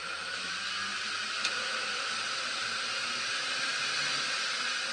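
Winch motor whining steadily under load, its pitch gliding upward in the first second or so, with one sharp click about one and a half seconds in.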